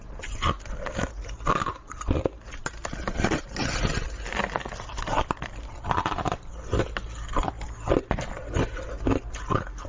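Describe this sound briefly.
A person biting and chewing a frozen block of shaved ice: a dense, irregular run of sharp, brittle crunches.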